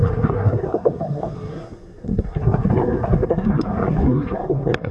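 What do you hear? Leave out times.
A scuba diver breathing through a regulator underwater.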